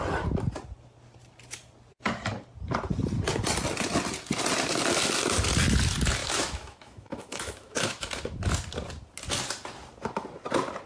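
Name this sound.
card packaging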